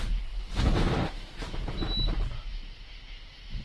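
A rustle and faint clicks of handling, with a brief high-pitched beep about two seconds in, over a steady low hum.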